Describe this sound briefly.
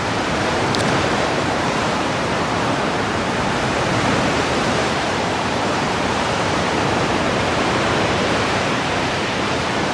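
Steady sea surf washing on the shore, mixed with wind.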